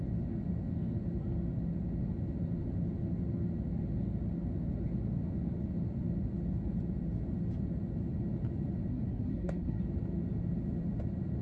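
Steady cabin noise of an Airbus A330 in flight, heard inside the cabin at a window seat: an even low rumble of engines and rushing air with a steady low hum running through it.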